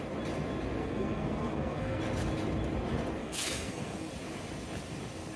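Train running through a station: a steady rumble with a faint hum, and a short hiss about three and a half seconds in.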